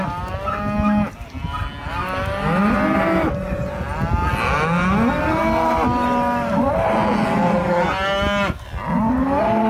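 A mob of heifers mooing, many calls overlapping almost without a break, some rising and some falling in pitch.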